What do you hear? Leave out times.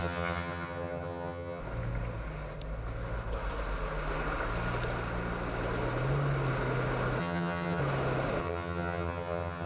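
Jeep engine running at crawling speed, its pitch stepping up and down, with water and mud sloshing under the tyres as it drives through a flooded trail.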